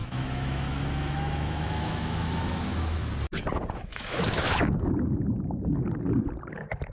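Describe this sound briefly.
Tuk-tuk engine running steadily.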